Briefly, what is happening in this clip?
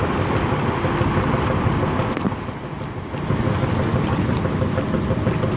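The engines of the Lake Victoria wagon ferry MV Uhuru run with a faint steady hum as she manoeuvres alongside, her propellers churning the water.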